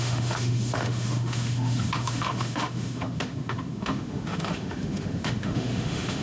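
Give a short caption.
Cooked crabs' hard shells clicking and clattering as they are handled and set into a stainless-steel tray, in quick irregular sharp clicks over a steady low hum.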